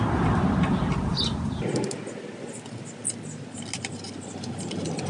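Scissors snipping through thin cardboard: scattered small clicks and crunches beginning about two seconds in, more frequent near the end, with some rustle of the card being handled before that.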